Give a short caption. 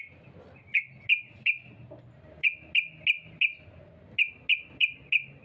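Yellow-vented bulbul (trucukan) giving its 'cuk cuk' call: short notes repeated in quick runs of two to five, with brief pauses between the runs.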